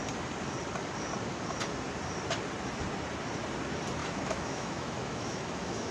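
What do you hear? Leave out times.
A few sharp clicks of a small screwdriver working the screws in a toy RC car's plastic underside, over a steady background hiss.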